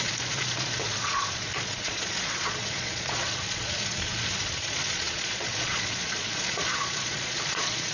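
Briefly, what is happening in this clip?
Diced carrots sizzling in oil in a non-stick pan while being stirred with a wooden spatula, with occasional clicks of the spatula against the pan.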